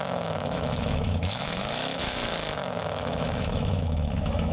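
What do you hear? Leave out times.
Exhaust of a 1976 Ford F-250 camper special, heard at its dual tailpipes.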